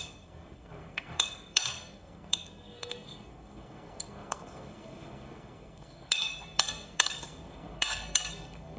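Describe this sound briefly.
Spoon clinking and scraping against a plate while rice is scooped up and eaten, in many sharp, irregular clinks.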